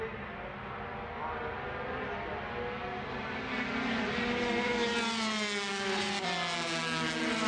Castle Donington, UK - British Motorcycle Grand Prix 2003 ... 125 ...
British Motorcycle Grand Prix 2003 ... 125 qualifying ... one point stereo to minidisk ... time approx ... commentary ...
Derby, UK, 11 July 2003